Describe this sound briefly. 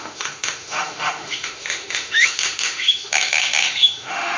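Javan myna (jalak kebo) singing nearly without pause.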